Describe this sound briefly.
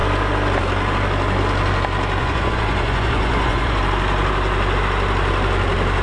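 Small crawler bulldozer's diesel engine running steadily as the blade pushes a pile of dirt and stone.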